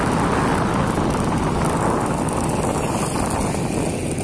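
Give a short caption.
Steady road noise from a moving vehicle on a wet road: tyres hissing and wind rushing past the microphone.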